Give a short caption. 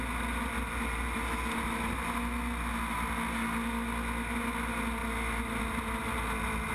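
Suzuki GSX-R 600 inline-four engine heard from a camera on the bike at track speed, holding a steady high pitch.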